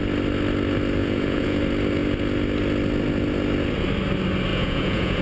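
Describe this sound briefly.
Yamaha XTZ125 motorcycle's single-cylinder four-stroke engine running steadily under way.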